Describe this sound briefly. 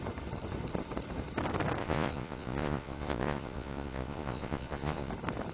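Wind rushing over the microphone of a camera on a road bicycle ridden fast, with tyre noise on asphalt underneath; the wind rises and falls in gusts.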